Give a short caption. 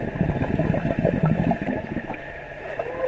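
Pool water heard from underwater through a camera housing: gurgling and sloshing with bursts of bubbles and splashing.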